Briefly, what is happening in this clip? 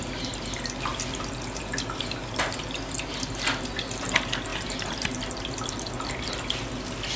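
Small tabletop artificial waterfall fountain running, water trickling down its rock face and dripping into the basin. Frequent irregular drips and splashes sit over a steady hiss of falling water and a faint steady hum.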